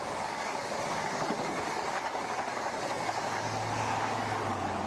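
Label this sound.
train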